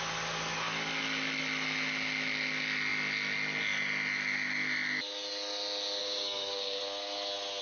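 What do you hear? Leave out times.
Bosch corded electric jigsaw running and cutting through a wooden board along a curve, a steady motor tone with the rasp of the reciprocating blade.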